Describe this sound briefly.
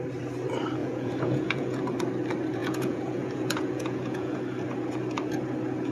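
Light, scattered clicks and taps of a car door handle's metal and plastic lock parts being worked on while the lock spring is pried off.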